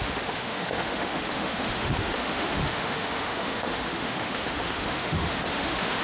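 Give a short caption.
Squall of wind and rain making a steady, even hiss, with a few brief low thumps of gusts buffeting the microphone.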